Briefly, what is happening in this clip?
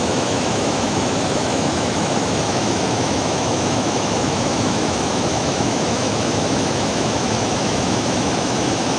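Mountain waterfall pouring down and rushing over boulders into a rocky stream: a loud, steady rush of water.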